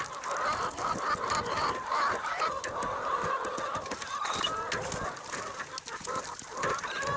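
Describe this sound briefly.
A flock of laying hens clucking and chattering continuously.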